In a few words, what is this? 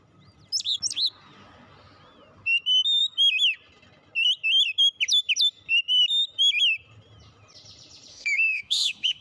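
magpie-robin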